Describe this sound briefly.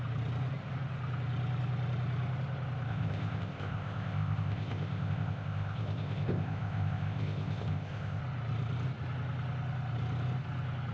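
John Deere tractor's diesel engine running steadily under heavy load as it pulls a brick-laden trolley stuck in sand.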